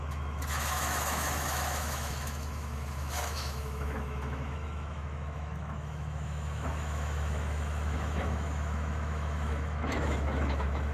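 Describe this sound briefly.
Heavy diesel engine of a tracked excavator running steadily, with several bursts of crunching, pouring gravel as the bucket digs into a gravel pile and dumps into a steel dump-truck bed.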